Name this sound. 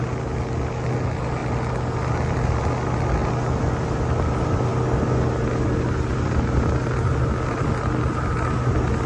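boat engine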